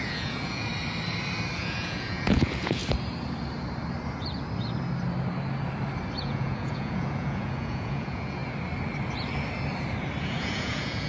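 Holy Stone HS700D quadcopter drone in flight, its brushless motors a faint whir that grows louder and whinier near the end. A few sharp clicks come about two to two and a half seconds in.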